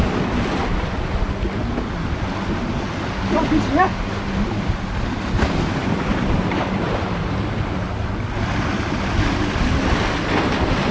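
Sea waves washing and splashing against shoreline rocks, with wind buffeting the microphone.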